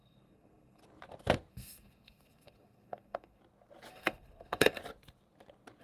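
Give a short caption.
A cardboard Funko Pop window box and its packaging being handled and opened: scattered taps, knocks and scrapes.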